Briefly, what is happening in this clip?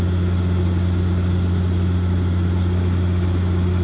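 Steady low drone of a Bombardier Q400's turboprops and six-bladed propellers heard inside the cabin next to the propeller during the climb after takeoff.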